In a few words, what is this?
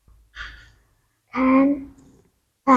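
child voice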